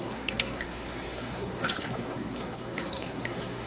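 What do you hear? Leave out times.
Wooden spoon stirring thin chili broth in an enameled cast-iron Dutch oven: soft sloshing and dripping liquid with scattered light clicks of the spoon against the pot, over a faint low hum.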